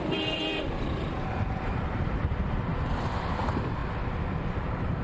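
Road traffic rumble with wind buffeting the microphone, steady throughout. A brief pitched tone sounds over it about half a second in.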